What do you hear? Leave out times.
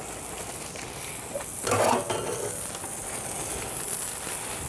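Meat sizzling faintly on a hot Tuscan grill set over wood-fired-oven coals.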